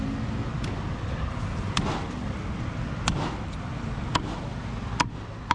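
A cleaver chopping roast pork on a board: six sharp strikes spaced about a second apart, each with a short ring, over a steady low rumble of traffic.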